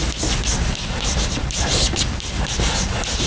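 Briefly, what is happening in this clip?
Chalk writing on a blackboard: a faint, quick run of short scratches and taps as the words are written out.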